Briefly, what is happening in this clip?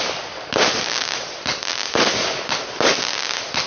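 A 36-shot Piroff 'Blues' firework battery firing its shots in quick succession.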